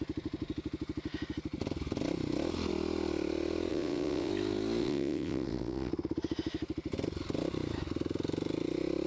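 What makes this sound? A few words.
motorcycle engine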